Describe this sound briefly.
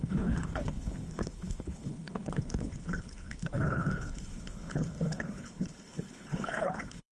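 Underwater sound: water gurgling and moving, with many irregular sharp clicks and knocks, as a speared fish is handled on the spear shaft and line.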